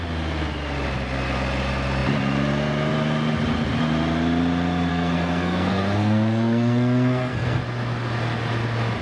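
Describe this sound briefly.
Triumph Sprint ST 955i's three-cylinder engine revving up through the gears.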